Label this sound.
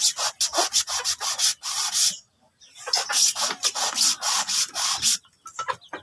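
garden sprayer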